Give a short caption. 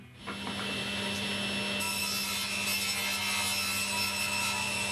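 Table saw ripping a thin plywood sheet.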